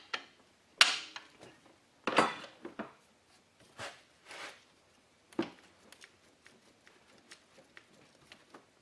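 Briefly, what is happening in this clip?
Metal clinks, knocks and rattles as the belt tensioner assembly on a 3800 V6 is wiggled by hand to work it loose, held back by a corroded aluminum coolant elbow.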